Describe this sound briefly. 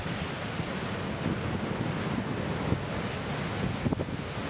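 Heavy storm surf: a continuous loud wash of breaking waves crashing into a rocky cove and against a sea wall, with strong wind buffeting the microphone.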